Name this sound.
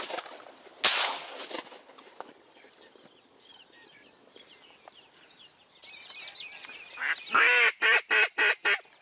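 shotgun, duck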